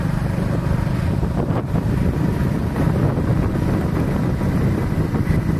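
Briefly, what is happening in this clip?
Steady wind rush on the microphone over the engine and road noise of a moving motorcycle ride.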